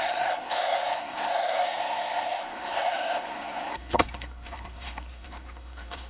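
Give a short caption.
Combination belt and disc sander running while a curved piece of laminated hickory is pressed against the abrasive, a steady motor hum under a grinding, rubbing hiss.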